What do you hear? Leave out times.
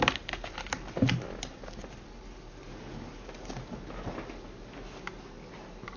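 A kitten playing on a carpeted cat tree.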